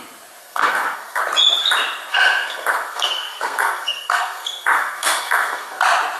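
Table tennis rally: the ball clicking sharply off the bats and the table, about three hits a second, starting about half a second in, with a few short high squeaks among the hits.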